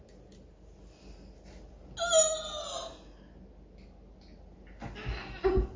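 A child's short vocal cry, falling in pitch, about one and a half seconds in: a reaction to the food just tasted. A few low thumps near the end.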